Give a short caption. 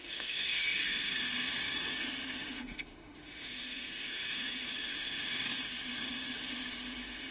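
A bowl gouge cuts the inside of a spinning cherry wood bowl on a wood lathe, giving a shearing hiss as shavings come off.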